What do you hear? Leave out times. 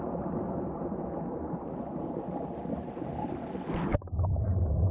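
River water churning with air bubbles in a small whitewater pool, heard from under the surface.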